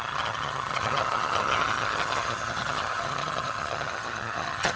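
Battery-powered toy shark car's electric motor and gears whirring steadily as it drives across a wooden floor, with a rattle of small clicks from the drivetrain and wheels. A single sharp click comes near the end.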